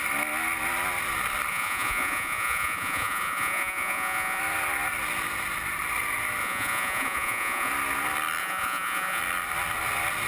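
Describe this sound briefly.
Dirt bike engine heard from on board, revs rising and falling with the throttle as it rides a rough trail.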